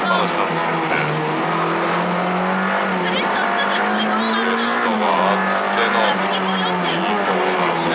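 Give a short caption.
Honda Integra Type R DC2's four-cylinder VTEC engine heard from inside the cabin, running hard on a gravel rally stage, its pitch dropping and climbing again several times with gear changes and throttle. Sharp ticks of loose gravel hitting the car come through now and then.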